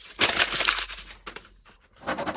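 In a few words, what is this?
cardboard box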